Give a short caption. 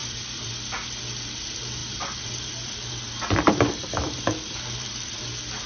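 Cold tap water running steadily into a pot of pig feet, filling it until they are covered.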